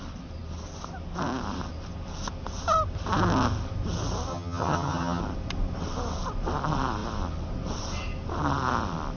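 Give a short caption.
Duckling snoring in its sleep.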